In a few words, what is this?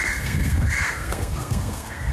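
bird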